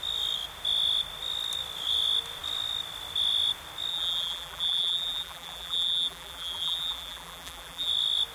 cricket night ambience lebanon pine forest
A stereo mic recording of crickets
forest, night, cricket